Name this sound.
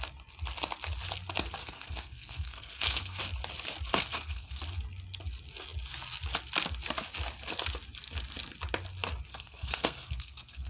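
plastic packaging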